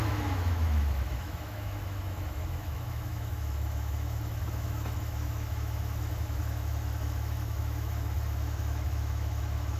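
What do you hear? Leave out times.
1994 Dodge Viper RT/10's 8.0-litre V10 just after a cold start.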